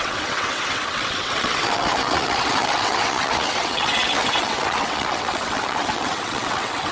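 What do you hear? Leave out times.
City traffic heard from a moving car.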